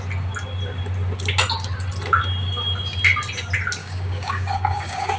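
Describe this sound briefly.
A metal spoon stirring thick milky rice kheer in a pot, with soft wet plops and light taps as chopped almonds are added, over a steady low hum.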